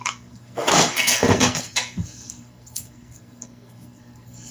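Hands handling a tulle-wrapped artificial rose corsage. About a second in there is a second-long burst of rustling and crinkling, with a few light clicks and taps around it.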